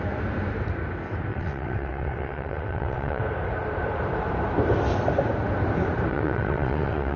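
Steady low rumble of road traffic crossing a highway bridge.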